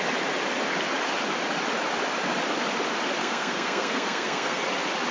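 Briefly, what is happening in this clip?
Shallow creek water running steadily over rocks, an even rushing hiss.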